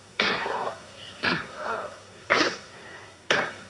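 A woman's sharp, forceful exhales: four short hard puffs about a second apart, each trailing off quickly, one per repetition of a workout move.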